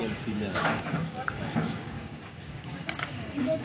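Mostly people's voices talking in short snatches, with a few light clicks in between.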